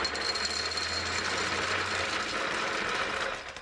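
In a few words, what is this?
cereal pouring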